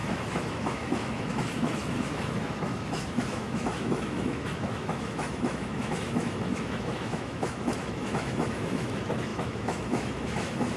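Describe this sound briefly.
A long freight train of Slovak open coal wagons (gondolas) rolling past close by: a steady rumble of wheels on rail with dense, rapid clicking and clattering of wheels over the track.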